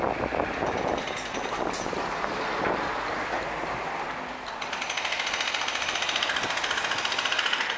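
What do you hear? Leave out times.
Street traffic passing.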